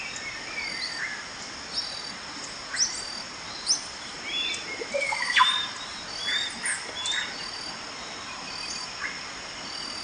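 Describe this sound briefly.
Birds calling and singing, with an evenly repeating high chirp throughout.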